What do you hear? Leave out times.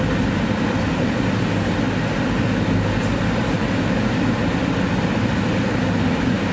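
Amtrak passenger train running at speed, heard from inside a passenger car: a steady rumble of wheels on the rails, with a few faint clicks.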